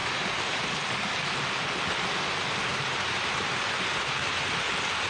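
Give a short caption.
HO-scale model train running on Roco Geoline track.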